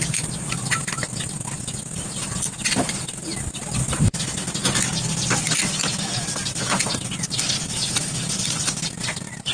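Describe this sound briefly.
Scattered small clicks and taps of a craft knife cutting through wooden popsicle sticks against a plywood board, over a faint steady low hum.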